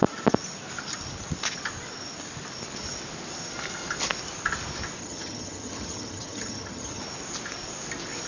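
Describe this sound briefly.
Insects chirring steadily in the trees, a high, slightly pulsing drone.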